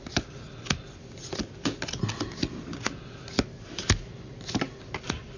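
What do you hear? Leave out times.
Magic: The Gathering cards being flicked through by hand and laid down onto a playmat: a string of light, irregular clicks and snaps.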